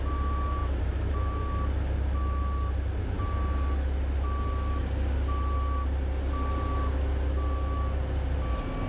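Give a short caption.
Heavy diesel engines of a CAT AP655F asphalt paver and a dump truck running steadily as the truck tips asphalt into the paver's hopper.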